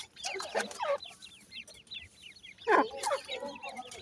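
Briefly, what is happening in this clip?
Teetar (francolin) chicks peeping continuously.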